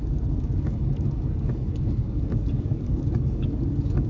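Steady low rumble of a car's engine and road noise heard from inside the cabin while driving, with a few faint light clicks scattered through it.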